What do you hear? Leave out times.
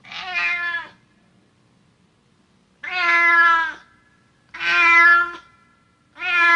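Domestic cat meowing repeatedly.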